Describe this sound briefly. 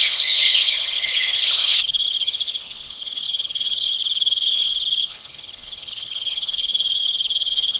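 Steady high-pitched insect drone, such as crickets make in tropical undergrowth.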